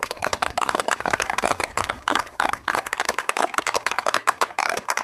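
Crowd applauding, many hands clapping, starting suddenly and keeping up steadily.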